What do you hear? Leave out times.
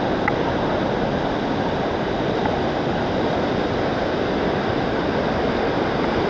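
Steady rushing of a shallow river running over rocky rapids.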